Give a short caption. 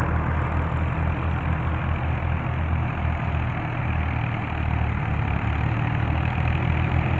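Farm tractors' diesel engines running steadily while dragging levelling blades through loose sandy soil.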